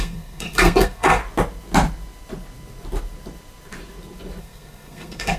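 Hand opening a compartment of an advent calendar box and handling what is inside. There are several sharp clicks and knocks in the first two seconds, then faint handling noises, then one more knock near the end.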